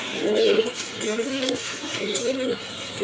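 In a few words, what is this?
pigeon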